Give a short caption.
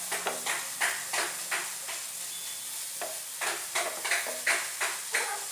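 Chopped onion and tomato sizzling steadily in a non-stick frying pan while a wooden spatula stirs and scrapes across the pan in quick strokes.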